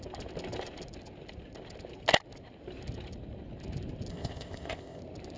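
Mountain bike rolling down a rocky trail: a steady low rumble and rattle of tyres and bike over the rocks, with one sharp, loud knock about two seconds in and a smaller click near the end.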